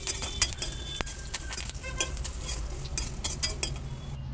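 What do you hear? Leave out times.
Metal spoon stirring and scraping a tempering of curry leaves, chillies and dals around a kadai, with many sharp clinks over the sizzle of hot oil.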